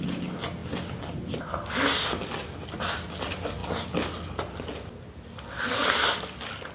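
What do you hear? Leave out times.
Close-miked eating sounds: a man biting and chewing big handfuls of spicy chow mein noodles. The wet mouth noises come irregularly.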